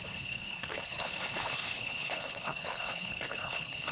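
Crickets chirping steadily, with a few soft clicks and knocks, the sharpest near the start and about a second in.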